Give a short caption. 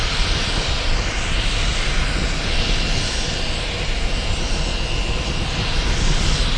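Distant, steady low rumble of Starship SN15's single Raptor methane-oxygen rocket engine firing high overhead while the vehicle holds its hover.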